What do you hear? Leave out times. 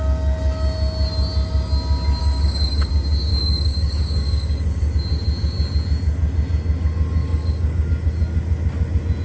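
Freight train's covered hopper cars rolling slowly past with a steady low rumble.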